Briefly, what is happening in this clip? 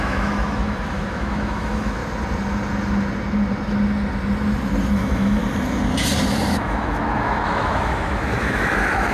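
Diesel switching locomotives running at low speed as they pull away, a steady low rumble, with road vehicles swelling and fading past several times.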